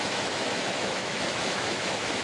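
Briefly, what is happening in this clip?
Jet engines of jet-powered locomotive show vehicles running loud and steady.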